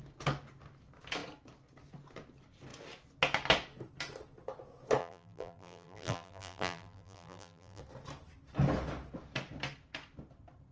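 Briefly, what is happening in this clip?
Hands unwrapping a sealed trading-card box: crackling and tearing of plastic shrink wrap with irregular clicks and taps of the cardboard box and lid being handled.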